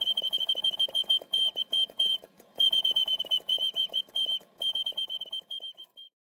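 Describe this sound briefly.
Singing-bird automaton of an 18th-century Pierre Jaquet-Droz enamelled snuffbox.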